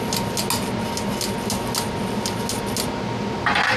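Small, sharp clicks and ticks of hands handling small tools and the wire at the pickup-winding bench, a dozen or so light ones, then a louder crackling cluster near the end.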